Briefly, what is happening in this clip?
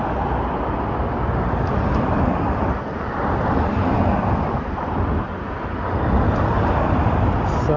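Road traffic: cars driving past on the road, a steady rush of tyre and engine noise.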